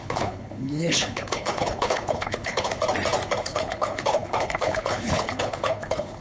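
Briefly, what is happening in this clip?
Wooden spatula beating egg into choux pastry dough in a stainless steel saucepan: rapid, continuous scraping and slapping against the pan's sides and bottom, with a few short breaks. The paste is being worked until it is smooth and sticky.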